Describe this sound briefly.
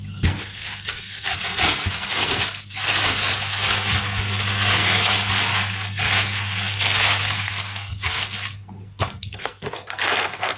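A thin plastic bag crinkling and rustling steadily as it is handled, with many sharp crackles. A steady low hum runs underneath.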